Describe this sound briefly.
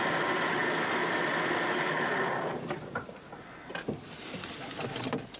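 A car driving on a road.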